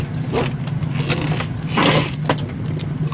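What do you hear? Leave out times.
Steady low hum of a Boeing 737-800 airliner cabin during boarding. Over it come scattered clicks and several bursts of rustling as clothing brushes against the microphone.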